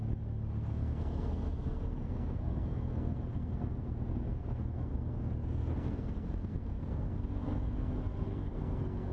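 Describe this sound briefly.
2006 Ducati Monster's V-twin engine running at road speed, picked up by a chest-mounted GoPro. The engine note rises and falls repeatedly as the throttle is opened and closed through the curves.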